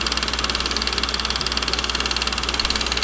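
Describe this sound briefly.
Film projector running: a steady mechanical whirr and clatter over a low hum.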